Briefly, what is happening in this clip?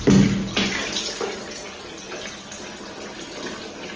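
Water running, as from a tap.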